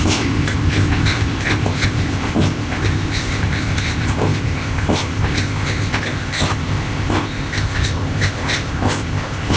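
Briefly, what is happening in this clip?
A freight train of Falns-type self-discharging hopper wagons rolling past as it departs.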